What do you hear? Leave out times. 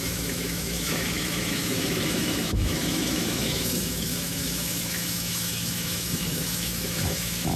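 Tap water running steadily into a kitchen sink as raw pork hocks are rinsed.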